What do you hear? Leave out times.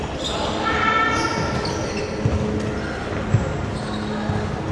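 Court shoes thudding and squeaking on a sports-hall floor as a badminton player runs a footwork drill, the steps echoing in the hall. A steady low hum runs underneath.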